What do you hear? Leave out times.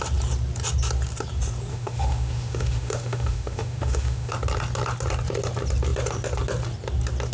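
A metal spoon clicking and scraping against a small plastic tub as white glue and food colouring are stirred for slime, with plastic crinkling at times, over a steady low hum.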